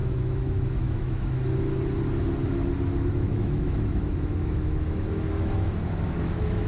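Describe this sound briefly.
Dacia Logan Cup race car's engine heard from inside the cabin, running hard under load, its pitch repeatedly climbing and stepping down through the gear changes.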